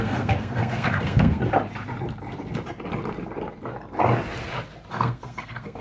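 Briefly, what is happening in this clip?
American bully dogs play-wrestling.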